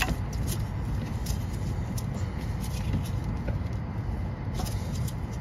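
A few faint, scattered clicks of fingers working a plastic quick-release fuel line connector, over a steady low rumble.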